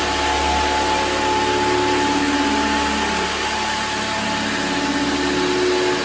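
Single-disc rotary floor scrubber running steadily, its electric motor driving the brush over soapy wet carpet: an even hiss with a few steady motor tones under it.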